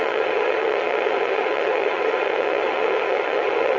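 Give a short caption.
Alinco DX-SR8 transceiver hissing with steady static from an open 27 MHz FM CB channel, with no station coming through.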